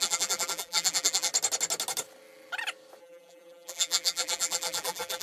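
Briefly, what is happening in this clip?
Steel flat file rasping across a steel knife blade ground from a lawnmower blade, clamped in a vise.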